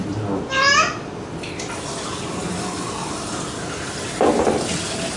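Water running from a kitchen tap into the sink, a steady hiss that starts about one and a half seconds in. Before it, a short high-pitched voice squeal; past the middle, one sharp knock.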